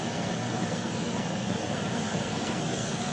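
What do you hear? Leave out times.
Chicken feet being stirred in a pot of braising sauce with a wooden spatula, sizzling over a constant low hum and hiss.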